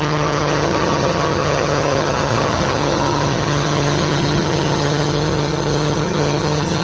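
Cat 323 hydraulic excavator's diesel engine running steadily while the machine swings and raises its bucket.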